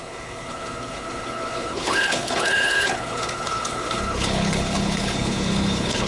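Photocopier starting up and running: a rising mechanical whir with two short beeps about two seconds in, then a louder steady low hum with clicking from about four seconds in.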